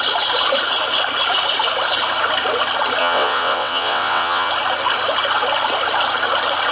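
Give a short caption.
Steady rush of the Yellowstone River flowing, an even watery hiss with no breaks.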